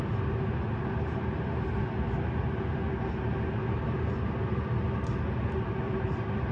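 Steady low rumble with a constant faint hum running under it, the continuous background noise of a kitchen with the stove going.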